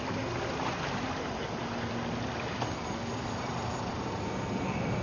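Bass boat's outboard motor idling steadily as the boat moves slowly through the water.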